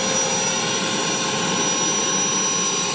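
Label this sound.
helicopter turbine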